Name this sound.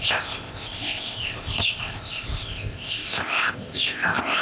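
birds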